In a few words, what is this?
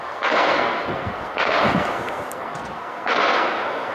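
bangs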